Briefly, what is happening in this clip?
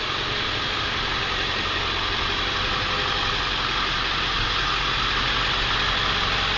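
1999 Ford F250's 7.3-litre Powerstroke turbo diesel V8 idling steadily.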